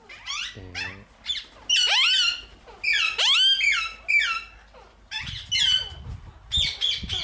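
Alexandrine parakeet squawking: a string of harsh, loud calls with sweeping pitch, the loudest about one and a half to three and a half seconds in. The bird is angry at a person close by.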